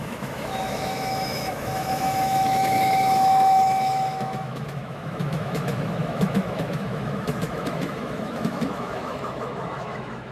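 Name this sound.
miniature train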